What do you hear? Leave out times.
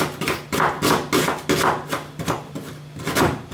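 Kitchen knife slicing an onion into strips on a wooden cutting board.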